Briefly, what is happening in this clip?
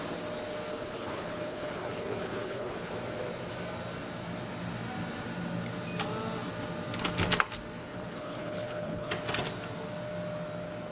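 A steady mechanical hum, such as ventilation or air-conditioning, with a few sharp clicks and knocks.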